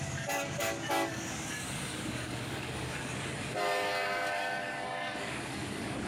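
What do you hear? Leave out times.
A diesel freight train passing close by: the steady rumble of autorack cars rolling past.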